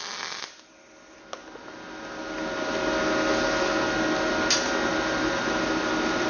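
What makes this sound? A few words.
MIG welder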